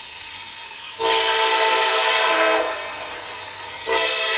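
CSX freight locomotive's multi-note air horn sounding for a grade crossing: one long blast about a second in, then a second blast starting near the end.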